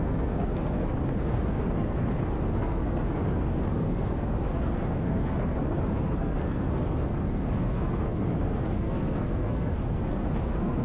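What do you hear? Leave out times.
Steady, loud onboard rumble of a NITRA 22 race boat under way at speed: its V8 engine running, mixed with wind and water rushing past the hull.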